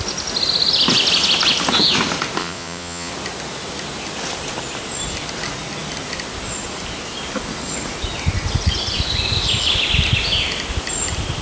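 A songbird sings a quick trill of rapidly repeated notes ending in a short flourish, twice: once near the start and again about eight and a half seconds in. Faint high single chirps come in between, and low thumps join in the last few seconds.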